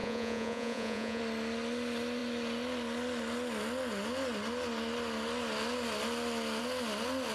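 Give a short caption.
Dodge Ram pull truck's turbo-diesel engine running flat out under load as it drags the weight sled.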